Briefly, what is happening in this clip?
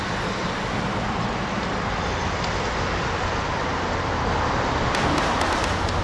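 Steady wind rushing over the microphone of a camera on a moving bicycle, mixed with road and traffic noise.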